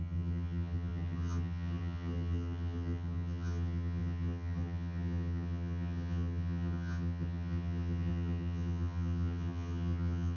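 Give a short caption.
Riding noise from a BMW R1200GS liquid-cooled boxer-twin motorcycle under way: a steady low roar of wind and engine on a helmet-mounted microphone, with a few faint ticks.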